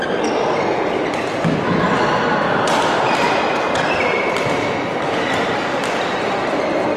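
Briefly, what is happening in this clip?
Badminton rackets striking shuttlecocks, a string of sharp, irregular hits through the rallies, over the chatter of many voices in a large, echoing hall.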